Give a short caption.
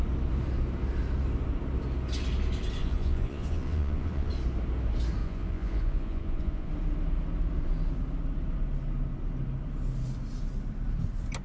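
Road noise inside a moving car: a steady low rumble of engine and tyres.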